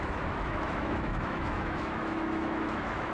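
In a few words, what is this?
wind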